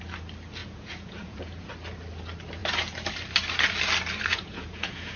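Aluminium foil wrapped around a burger crinkling as the burger is handled and set down, a dense crackle from about two and a half seconds in lasting nearly two seconds. Before it, soft chewing with scattered mouth clicks.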